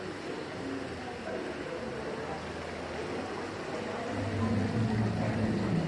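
Water of a tiered fountain splashing steadily into its basin, an even hiss of falling water, with a low voice talking faintly over it in the second half.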